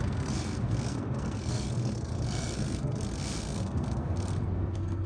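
Boat engine running with a steady low rumble, under a rushing noise of wind and water that swells and fades every second or so.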